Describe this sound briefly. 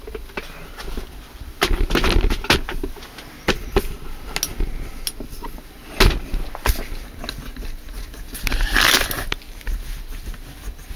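Irregular knocks, clicks and rattles of things being handled.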